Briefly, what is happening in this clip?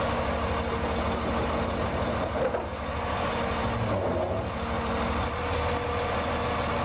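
Caterpillar C12 inline-six diesel of a heavy crane truck idling steadily.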